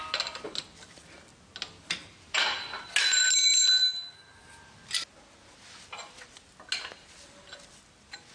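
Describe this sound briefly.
Steel press tooling (a mandrel and a plate adapter) clinking and knocking against a wheel hub and brake disc as it is set up in a shop press to press in a wheel-bearing race.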